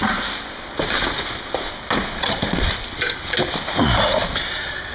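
Handling noise: a few light knocks and rustles as the cloth-covered camshafts are handled, with a duller thump about four seconds in.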